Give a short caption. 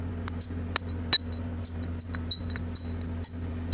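A hammer striking a steel hand chisel against a very hard native boulder, trimming its face.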